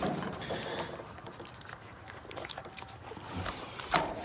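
Great Pyrenees dogs' claws scratching and tapping on a wooden deck and railing as they scramble about, with one sharp knock about four seconds in.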